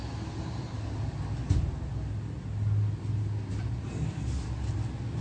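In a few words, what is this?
hum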